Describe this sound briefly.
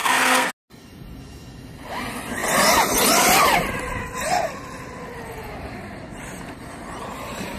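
Brushless electric motor of a 1/5-scale RC car on a 12S Castle Cobra 5 HV ESC, revved up and down in several bursts with the car up on a stand, its whine rising and falling.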